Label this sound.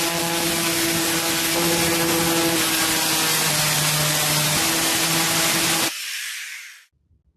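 power tool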